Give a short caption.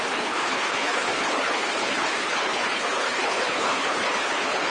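Fast stream water rushing and splashing through a narrow rock channel, a steady, even rush.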